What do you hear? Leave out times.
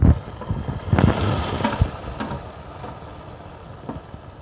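Metal spatula knocking and scraping tomato paste off a steel plate into a wok of hot oil.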